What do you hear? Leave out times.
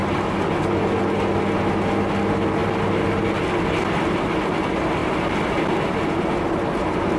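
1996 Mazda Miata's 1.8-litre four-cylinder engine running steadily at cruising speed, with road and tyre noise, heard from inside the cabin; the engine note shifts slightly in pitch a few times.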